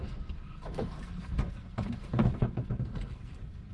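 Boat motor running steadily at low speed, with frequent short splashes and knocks of water against the hull.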